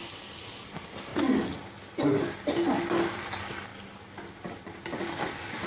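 Metal spoon scraping and stirring chopped onions around an aluminium kadhai, with a faint sizzle of the onions frying in oil. A few scrapes stand out, the sharpest a clink of metal on the pan about three seconds in.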